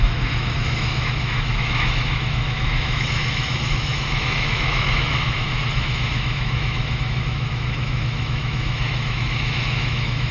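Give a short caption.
Ship's engine running with a steady low drone, under the rush of wind and sea.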